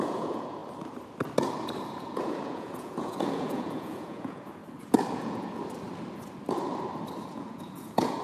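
Tennis rally on an indoor hard court: sharp knocks of the ball off the rackets and the court, about every second and a half, each ringing on in the hall's echo.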